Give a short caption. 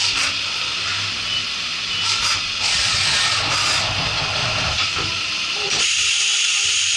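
Haas VF4 CNC vertical machining centre running a cycle.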